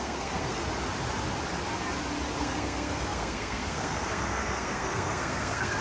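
Steady rush of water pumped over an indoor surf simulator.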